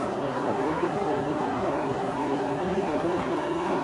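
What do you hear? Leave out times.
Steady in-flight cabin noise of a Boeing 737-800 with CFM56-7B engines: airflow and engine hum.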